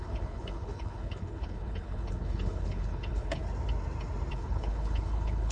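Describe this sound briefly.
Semi-truck engine and road rumble heard inside the cab.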